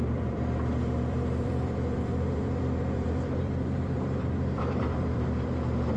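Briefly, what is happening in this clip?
Excavator's diesel engine running steadily under working load, with a hydraulic whine that wavers at times as the boom and bucket move. A few sharp knocks are heard over it.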